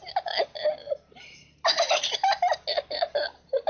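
A person giggling and laughing in short high-pitched bursts, in two runs with a brief lull just after a second in.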